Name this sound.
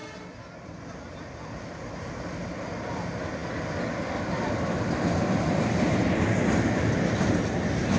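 freight train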